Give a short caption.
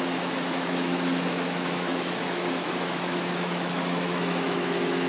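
São Paulo Metro train at the platform, its traction and onboard equipment giving a steady hum with several low tones.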